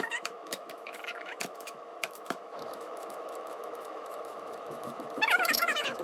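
Kitchen knife tapping and clicking on a plastic cutting board, then a vegetable peeler scraping along a cucumber. Near the end a loud, high, wavering pitched sound comes in.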